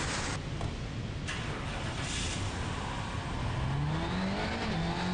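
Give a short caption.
Car engine revving over a heavy rumbling noise.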